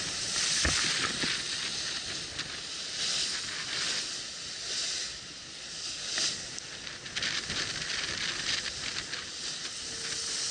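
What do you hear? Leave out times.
IMOCA 60 racing yacht driving hard through waves.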